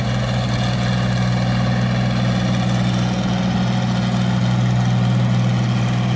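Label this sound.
tractor engine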